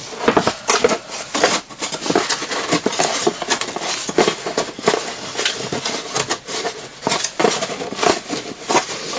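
Irregular clatter of wooden boxes and small items being handled and set down on a workbench: scattered taps and knocks.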